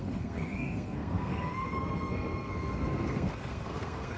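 Expedition Everest roller coaster train rumbling along its track, with a long high tone held over the rumble from about two seconds in; the rumble eases a little near the end.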